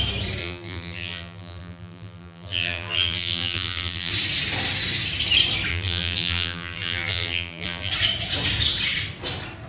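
Budgerigars chattering and warbling. After a quieter first few seconds, a dense, continuous run of quick high chirps and trills starts about three seconds in and thins out near the end.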